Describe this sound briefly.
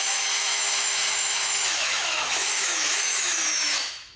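Bauer 20V cordless drill with a titanium-coated twist bit drilling through quarter-inch aluminum plate.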